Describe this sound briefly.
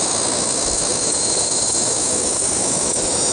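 Handsome meadow katydid (Orchelimum pulchellum) singing.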